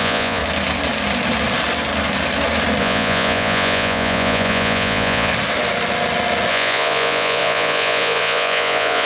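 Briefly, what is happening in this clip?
Drag-racing snowmobile engines running loud.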